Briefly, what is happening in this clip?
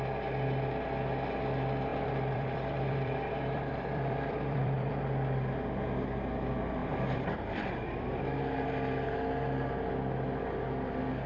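Dixie Chopper zero-turn mower's engine running steadily with an even throb.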